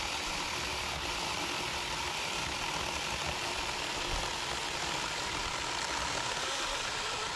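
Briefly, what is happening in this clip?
Tingmengte 6-inch 24-volt cordless mini chainsaw running steadily under load, its chain cutting into an old, hard cedar trunk.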